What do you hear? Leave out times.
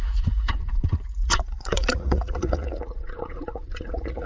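Water running and gurgling as an outboard motor is flushed with fresh water, over a steady low rumble with scattered sharp knocks.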